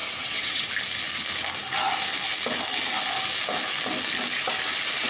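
Tomatoes frying in hot mustard oil in a kadai, a steady sizzle, while a wooden spatula stirs them and knocks against the pan several times in the second half.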